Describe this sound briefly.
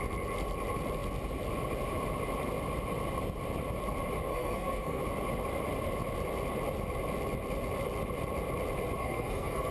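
Steady, loud rush of wind over a camera mounted on a bicycle's handlebars while descending at speed, unchanging throughout.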